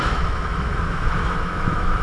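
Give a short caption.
Wind buffeting the microphone while riding a Yamaha motor scooter, with the scooter's engine drone running steadily underneath as a constant high tone. A few faint clicks come through along the way.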